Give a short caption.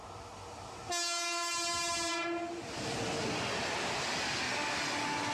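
WAP7i electric locomotive sounding its horn in two blasts on approach.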